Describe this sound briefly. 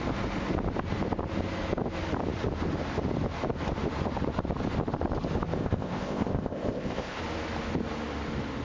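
Nissan Altima SE-R's V6 engine heard from inside the cabin under way, its pitch rising and falling with the throttle, over steady road and wind noise.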